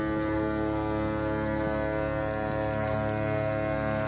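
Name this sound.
ship horn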